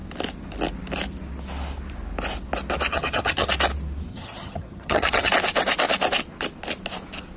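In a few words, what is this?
painting on canvas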